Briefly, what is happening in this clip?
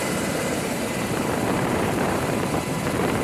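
UH-60 Black Hawk helicopters running close by: a loud, dense rotor and turbine noise with a thin steady whine over it. The level and colour shift abruptly several times.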